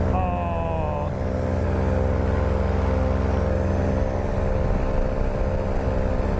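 Two-stroke paramotor engine and propeller running steadily in flight, a constant drone. A brief higher-pitched sound comes about half a second in.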